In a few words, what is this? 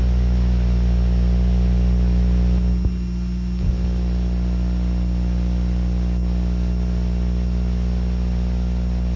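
mains hum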